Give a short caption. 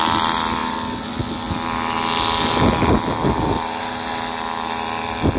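Tandem paramotor trike's engine and propeller running at low power.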